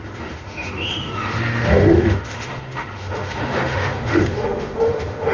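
A dog barking in a few separate barks, the loudest about one and a half seconds in and again near the end.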